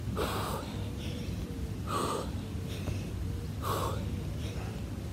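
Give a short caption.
A man breathing hard from exertion.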